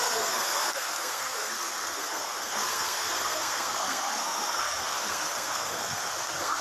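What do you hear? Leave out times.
Many water jets of a lake fountain shooting up and falling back, a steady rush and splash of water. Overlapping chatter from a crowd of onlookers runs under it.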